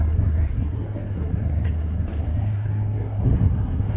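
Outdoor street ambience: a steady low rumble, likely traffic, with passers-by talking indistinctly and a few light clicks.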